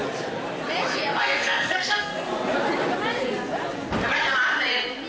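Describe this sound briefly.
Several people talking at once in a large hall: a chatter of overlapping voices.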